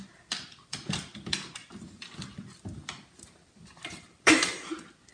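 A dog's claws clicking and tapping on a hardwood floor in irregular short taps as it moves about and noses under a chair, with one louder noise about four and a half seconds in.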